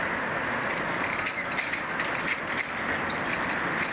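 Class 31 diesel locomotive working hard in the distance: a steady engine noise with no clear pitch. From about a second in, a run of sharp clicks sounds over it.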